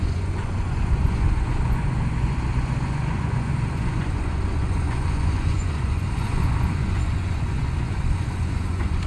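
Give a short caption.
Dump truck's engine running at idle.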